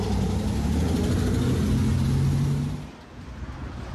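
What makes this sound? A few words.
vehicle engine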